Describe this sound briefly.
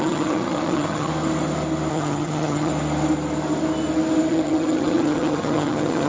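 Diesel dump trucks loaded with sand, climbing a hill with their engines running under load, and a steady high-pitched whine behind them throughout.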